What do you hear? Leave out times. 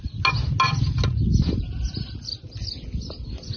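A metal spoon scraping and clicking against a black iron frying pan.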